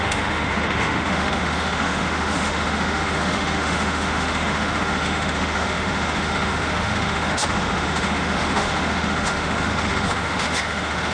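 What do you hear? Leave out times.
Hitachi ZX330 excavator's diesel engine running steadily at idle.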